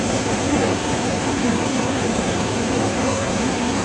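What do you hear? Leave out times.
Blower door fan running steadily as a hum with a few held tones, keeping the house depressurized at about 15 pascals for a leak check.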